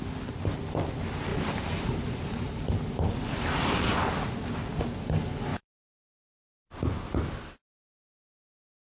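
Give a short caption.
Clinical chest percussion on a man's back: sharp finger-on-finger taps.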